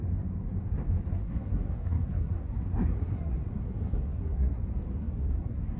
Porto, tram 18
a trip on tram 18